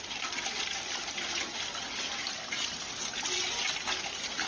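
Water trickling from an outdoor tap into a steel bowl while steel dishes are washed, with a few sharp clinks of steel utensils knocking together.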